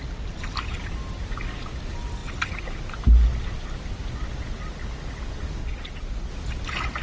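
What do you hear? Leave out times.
Canoe paddling: a paddle dipping and pulling through calm river water.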